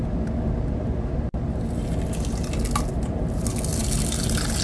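A special-effects mouth piece of beads sealed in dried Mod Podge being peeled off the skin: a sticky, wet crackling that starts about two seconds in and grows stronger toward the end.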